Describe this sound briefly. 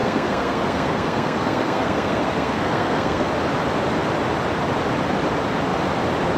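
Fast-flowing river water rushing over rocks, a steady, even rush with no breaks.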